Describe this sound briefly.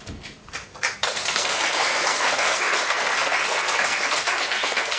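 Audience applauding. A few scattered claps come first.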